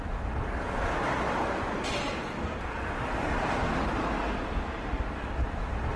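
Street traffic ambience: vehicles going by, the noise swelling and fading every few seconds over a low rumble.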